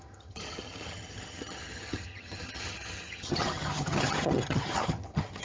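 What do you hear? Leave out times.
Snap-off utility knife blade slicing through a styrofoam sheet.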